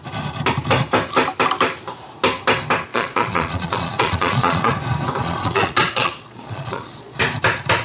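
Hand-pushed Japanese carving chisel (nomi) paring a wood carving in many quick, short scraping cuts with brief pauses, driven by hand and chin pressure with no mallet. This is the finishing stage, smoothing the surface and adding slight relief.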